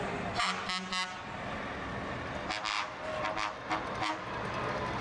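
Truck horns tooting over the steady noise of passing trucks: three quick blasts about half a second in, then a run of about six shorter toots a couple of seconds later.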